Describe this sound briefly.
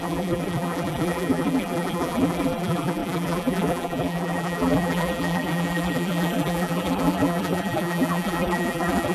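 Tour helicopter's engine and rotor running loud and steady, heard from inside the cabin as it lifts off and climbs.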